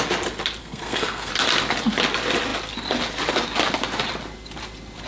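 Plastic snack bag of kettle corn crinkling and rustling as a hand reaches in for popcorn, in irregular crackles that are loudest a little over a second in and die down near the end.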